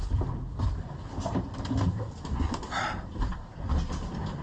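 Irregular footsteps, bumps and knocks of someone moving forward through a sailing yacht's cabin and handling doors and hatches, over a steady low rumble.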